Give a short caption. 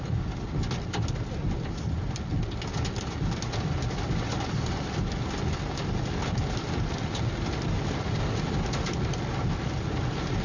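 Heavy rain pelting a moving car's roof and windshield, heard from inside the cabin: a dense, steady hiss of drops with many sharp individual hits, over a low rumble of tyres on the wet road.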